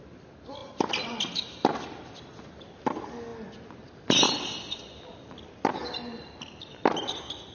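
Tennis rally on a hard court: the ball is struck by rackets and bounces, giving sharp hits a little over a second apart, six in all, in a large arena.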